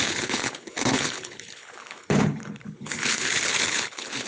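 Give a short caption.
Plastic bags and packing liner in a shipping box crinkling and rustling as they are handled and pushed aside, in several loud spells with short pauses.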